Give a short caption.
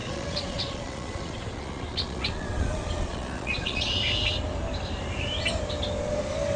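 6S FPV racing quadcopter's motors and propellers whining in flight, the pitch rising and falling with throttle.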